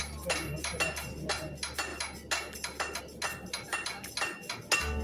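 Blacksmith's hammer blows ringing on an anvil in a steady rhythm, about three strikes a second.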